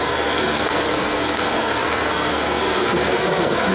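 A steady low rumble with hiss, with a few faint clicks and a faint voice near the end.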